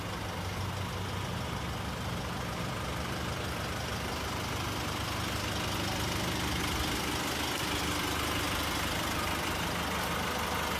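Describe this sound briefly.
Nissan Pathfinder engine idling steadily, a low even rumble.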